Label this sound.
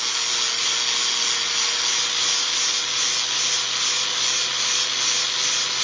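angle grinder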